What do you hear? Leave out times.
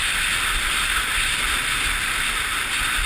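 Wind rushing over the microphone of a GoPro HD Hero and skis scraping on packed snow during a fast straight run, as the skier gathers speed to nearly 100 km/h. The scraping hiss comes and goes in waves over a steady low rumble of wind.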